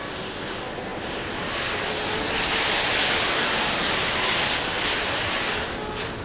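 Thousands of matchsticks burning together in a large flare-up, a loud, steady rushing roar of flame that swells a few seconds in and eases slightly near the end.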